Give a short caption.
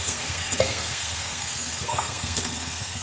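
Chopped vegetables frying in oil in a metal kadai, with a steady sizzle.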